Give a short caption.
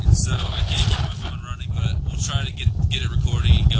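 Strong, gusty wind buffeting a phone's microphone: a loud, uneven low rumble.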